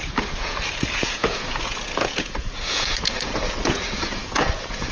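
Mountain bike rolling down a dirt forest trail: a low rumble of tyres and wind with frequent knocks and rattles from the bike over bumps, and a quick run of sharp ticks a little past halfway.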